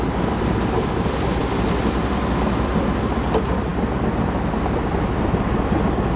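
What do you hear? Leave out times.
Heavy bulldozer diesel engine running steadily under load.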